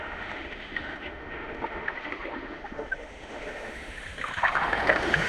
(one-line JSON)
{"title": "Port Racine France - Port Racine", "date": "2017-01-09 16:38:00", "description": "Under water at Port Racine with Aquarian H2a Hydrophone, Zoom H6", "latitude": "49.71", "longitude": "-1.90", "altitude": "3", "timezone": "Europe/Berlin"}